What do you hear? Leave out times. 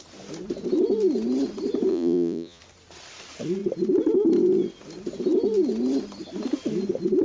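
Pigeon cooing.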